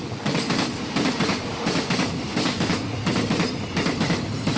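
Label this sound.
freight train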